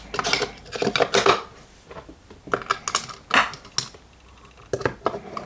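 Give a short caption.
Irregular clicks, taps and light scraping of pistol grip panels and grip screws being handled and fitted to a Sig Sauer P229 frame, with a faint steady hum underneath.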